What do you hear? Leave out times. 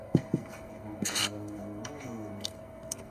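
Metal spoon clinking and scraping against a plate a few times while scooping food, over a steady faint hum.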